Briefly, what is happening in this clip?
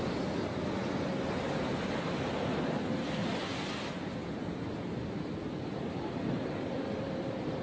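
Rushing floodwater with wind buffeting a phone microphone, a steady loud noise.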